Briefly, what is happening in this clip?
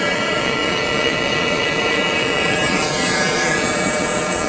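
Cordless hair clippers humming steadily while they taper the hair at the back of the neck, with the little crunch of hair being cut, the sound the barber listens for to know the blade is cutting.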